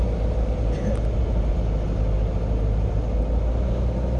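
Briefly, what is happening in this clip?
A motor vehicle's engine and road noise.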